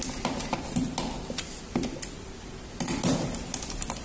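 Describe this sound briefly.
Irregular small clicks and taps of fingers handling the plastic connector and wire leads at a washing machine motor's terminal block.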